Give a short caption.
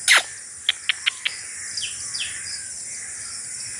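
Outdoor garden ambience: scattered bird calls over a steady high buzz.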